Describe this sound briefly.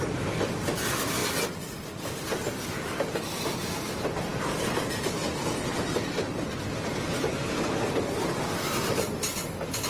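Freight train of covered hopper cars rolling past: a steady rumble of steel wheels on rail, with repeated clickety-clack as the wheels cross rail joints.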